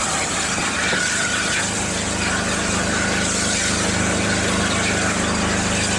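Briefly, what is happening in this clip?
Running noise of a moving train heard from an open carriage window: a dense, even rushing of wind and wheels on the rails.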